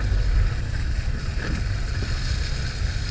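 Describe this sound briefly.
Wind buffeting the microphone and water rushing and splashing along the hulls of a small sailing catamaran under way, a steady rumble and hiss.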